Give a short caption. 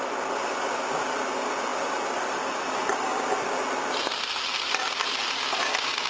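Chopped onion and garlic sizzling in hot oil in a skillet.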